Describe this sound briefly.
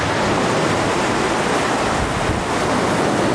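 Sea waves breaking on a beach: an even rush of surf that swells and ebbs.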